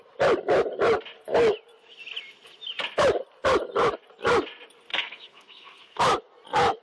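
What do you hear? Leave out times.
Cane Corso barking at a snake.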